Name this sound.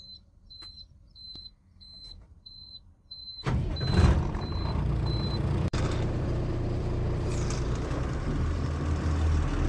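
truck engine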